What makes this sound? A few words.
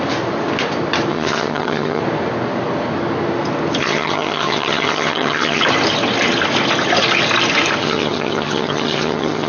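pouring liquid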